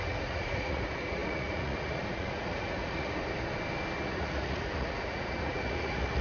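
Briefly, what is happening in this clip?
Distant jet airliner engines running with a steady faint whine, while gusty wind rumbles on the microphone in irregular swells.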